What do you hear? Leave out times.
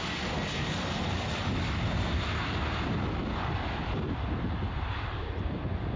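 Boeing 747-400's four GE CF6-80C2 turbofans at takeoff thrust during the takeoff roll, a steady jet roar growing louder as the aircraft approaches.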